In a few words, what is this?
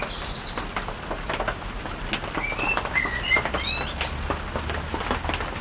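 bird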